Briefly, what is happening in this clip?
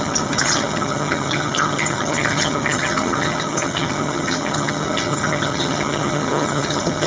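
Lye water trickling and dripping from a glass jar through a small mesh strainer into a bowl of oils. Soft, scattered drips over a low steady hum.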